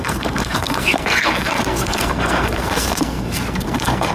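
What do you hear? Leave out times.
Foil trading-card pack wrappers crinkling as the packs are handled and stacked.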